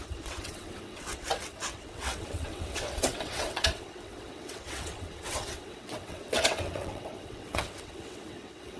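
Light, irregular metal clicks and scrapes, a dozen or more at uneven spacing, as steel parts are handled and knocked against a painted truck frame, over a low steady hum.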